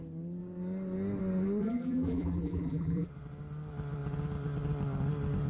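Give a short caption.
Snowmobile engine running while riding, its pitch rising and falling with the throttle.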